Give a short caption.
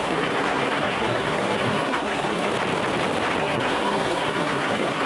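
Steady wind and road noise from a car driving along, an even rush with no changes and no distinct engine note.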